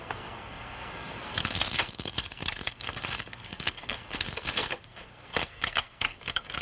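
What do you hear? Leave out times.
Steady rushing beach ambience of surf and wind.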